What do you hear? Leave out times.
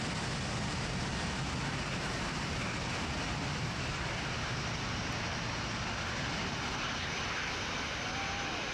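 Airbus A321neo's CFM LEAP-1A turbofan engines, first running at low thrust with a steady low hum.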